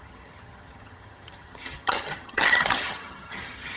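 Kitchen things knocking on the worktop while they are handled: a sharp click about two seconds in, then a louder clack with a brief rattle just after.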